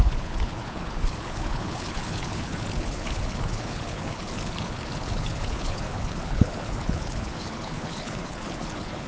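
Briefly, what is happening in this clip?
Steady sizzling of food frying in oil in a pan over a wood fire.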